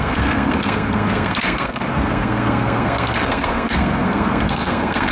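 Small plastic Lego pieces clicking as they are picked from the case and set down on a desk: a few light clicks about one and a half to two seconds in, and a few more near the end.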